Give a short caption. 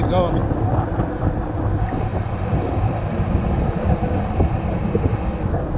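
Steady rushing of wind on the microphone over the hum and rattle of a mountain bike's knobby tyres rolling on pavement.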